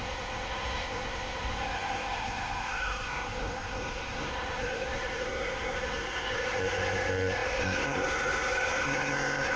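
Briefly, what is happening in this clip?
T-Rex 600 nitro RC helicopter in flight, its OS 50 Hyper two-stroke glow engine with a Hatori performance muffler running as a steady high whine.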